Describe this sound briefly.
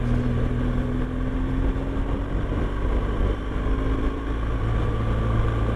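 Motorcycle's boxer-twin engine, a BMW R1200GS Adventure, heard through a helmet microphone while riding: the engine note rises steadily and drops suddenly at each upshift, several times, over a rush of wind noise.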